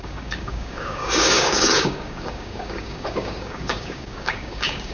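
Spaghetti slurped from chopsticks, picked up close by the microphone: one slurp of about a second, starting about a second in, then soft chewing with scattered wet mouth clicks.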